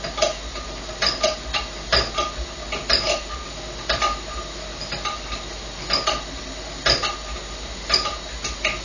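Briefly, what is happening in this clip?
Bialaddin T10 paraffin pressure lamp being pumped up by hand.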